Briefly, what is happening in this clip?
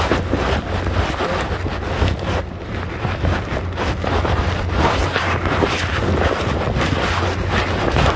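Wind buffeting the phone's microphone: a steady low rumble with faint scattered ticks and no clear rhythm.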